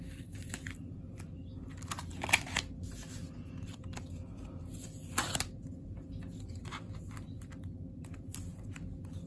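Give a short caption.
Washi tape peeled off a paper card in a few separate pulls, with a few sharp clicks over a steady low hum.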